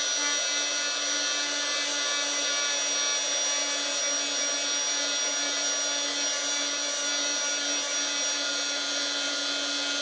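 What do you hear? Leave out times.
Oscillating multi-tool with a triangular sanding pad running with a steady whine, its worn sandpaper rubbing dried residue off a steel putty knife blade.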